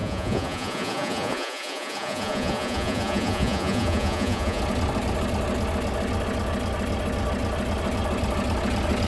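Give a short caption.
Engine of a 1967 Scania Vabis LS 76 hot-rod truck running steadily.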